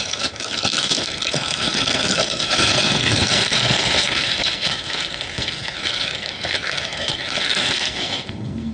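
Plastic wrap crinkling and tearing as it is pulled off a new DVD case: a dense, irregular crackle that stops about a second before the end.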